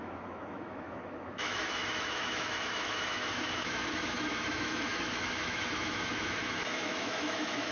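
Creality K1 Max 3D printer printing at speed: a steady hiss of its cooling fans with the wavering hum of its stepper motors. The sound jumps abruptly louder and brighter a little over a second in.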